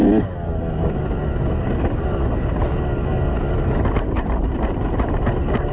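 Yamaha YZ125X's single-cylinder two-stroke engine revving hard for a moment, then dropping off to a lower, wavering note about half a second in, with scattered sharp knocks.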